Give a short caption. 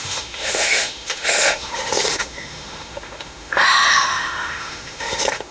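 A person eating instant ramen up close: several short slurps of noodles.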